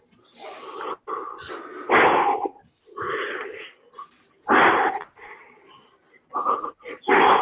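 A man breathing hard in time with longsword cuts: a sharp, loud exhale with each blow, about every two and a half seconds, and quieter inhales between them during the recoveries.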